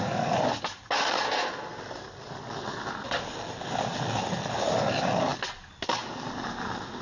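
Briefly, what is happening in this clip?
Skateboard's urethane wheels rolling over rough concrete, broken by several sharp wooden clacks as the board is popped and lands during kickflip attempts.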